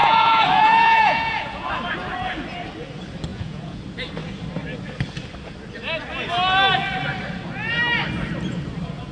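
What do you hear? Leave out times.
Football players shouting calls to each other on the pitch, in several short bursts of raised voices, with a few sharp knocks.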